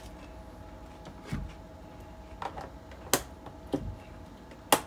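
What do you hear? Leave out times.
Gloved hands pressing napa cabbage kimchi into a plastic food container with soft squishing.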